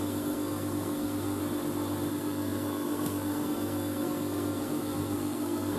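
A steady low hum with a deeper throb that pulses about twice a second.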